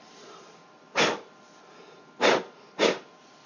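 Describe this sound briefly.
A steel shaft being worked by hand in the cast-iron lathe tailstock housing.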